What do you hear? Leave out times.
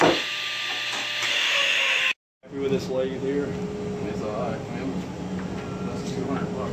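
Table saw running and ripping through a thick wooden block.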